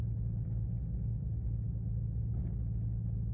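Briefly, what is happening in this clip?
The Cessna 402C's twin turbocharged six-cylinder piston engines run steadily while the plane taxis, heard from inside the cabin as a constant low drone with an even hum.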